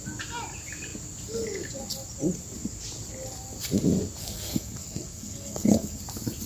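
Desi goats feeding on hay at a concrete trough: short bursts of animal sound as they nose and snuffle at the hay, the loudest about three and a half and five and a half seconds in, over a steady high hiss.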